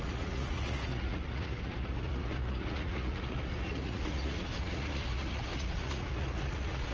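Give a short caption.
A loud, steady rumble with a deep low end.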